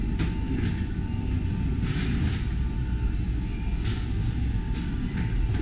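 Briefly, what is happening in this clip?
Steady low rumble of rolling suitcase and wheelchair wheels moving along a boarding gangway floor, with scattered knocks and clicks from the wheels and footsteps.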